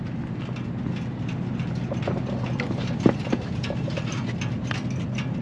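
Hot motorcycle engine ticking as its metal cools after a ride and shutdown: light, irregular ticks and clicks over a steady low hum.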